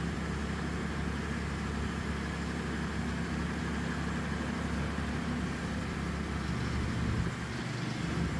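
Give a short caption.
Allis-Chalmers D19 tractor engine running.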